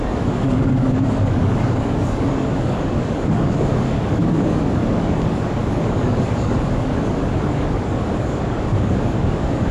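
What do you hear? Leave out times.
Steady low rumbling wind noise on the microphone from the draft of overhead ceiling fans, swelling softly a few times.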